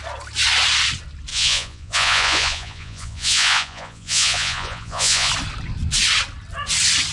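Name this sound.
water swishing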